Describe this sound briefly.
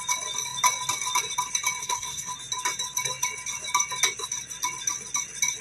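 Metal wire whisk beating a sauce in a ceramic bowl: a quick, uneven run of light clinks as the wires strike the bowl.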